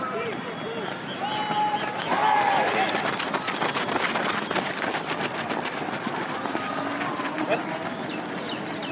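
A group of men running together on a dirt track: many footsteps, thickest in the middle, under men's voices calling and chattering.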